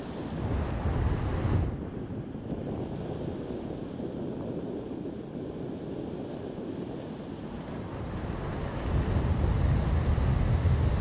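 Surf breaking and washing over the boulders of a rock jetty, with wind buffeting the microphone. Two strong gusts rumble about half a second in and again in the last few seconds, each cutting off abruptly.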